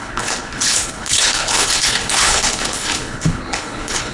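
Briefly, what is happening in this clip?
Upper Deck SP Authentic hockey card packs being opened by hand: a run of sharp clicks and rustles as wrappers are torn and cards are handled and squared into stacks.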